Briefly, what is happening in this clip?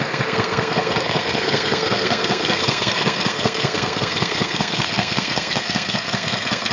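Single-cylinder stationary diesel engine running steadily with a fast, even chug while it belt-drives a borewell turbine pump. Water gushes from the pump's outlet pipe.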